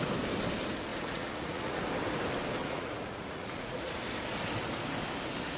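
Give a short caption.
Ocean surf.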